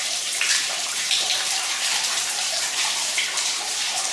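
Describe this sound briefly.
Steady running and splashing water in a flooded mine tunnel.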